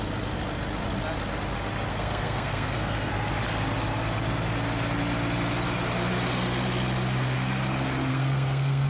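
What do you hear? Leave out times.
Diesel engines of loaded heavy trucks pulling trailers, accelerating as they pull away; the engine note climbs steadily in pitch. The first is a Mitsubishi Fuso.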